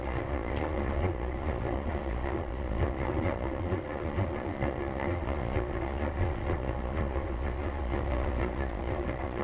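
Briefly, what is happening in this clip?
Keihan 1000 series electric commuter train running, heard from inside the passenger car: a steady low rumble with wheels clacking over the rails.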